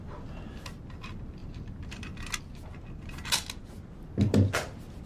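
Pistol being handled and checked, giving a string of sharp metallic clicks and clacks, the loudest a little past the middle and again near the end.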